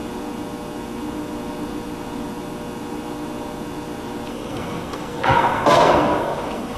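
A short scrape, then one sharp knock as an object is set down on the altar, its sound dying away in the church's echo; a faint steady room hum underneath.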